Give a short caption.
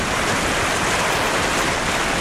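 Steady rush of water splashing and wind from a vehicle moving through shallow salt-lake water.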